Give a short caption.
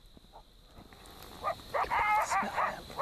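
A group of coyotes howling in long, wavering calls that rise and fall, with voices overlapping.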